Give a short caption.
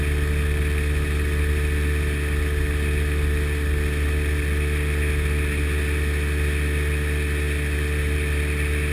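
Sea Ray Sea Rayder jet boat's two-stroke engine running steadily at an even cruising speed, its pitch holding level throughout.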